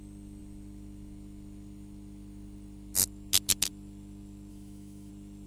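Steady electrical hum with several even overtones, broken a little past the middle by a quick run of four sharp clicks or crackles.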